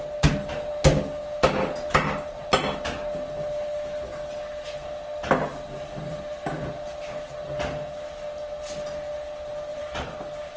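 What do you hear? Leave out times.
Knife carving whole roast lamb on a wooden cutting board.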